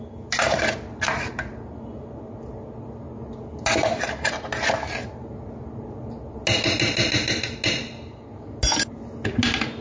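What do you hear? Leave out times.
Sujata mixer grinder grinding tomatoes, red chillies and garlic into chutney paste.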